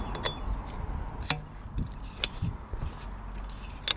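Aluminium oar sections being handled, giving about four sharp metallic clicks and clinks a second or so apart, over a low background rumble.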